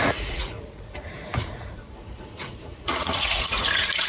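Milky wheat liquid poured from a plastic bowl through a stainless-steel mesh strainer into a plastic tub. A steady pouring splash starts about three seconds in, after near silence broken by one faint knock.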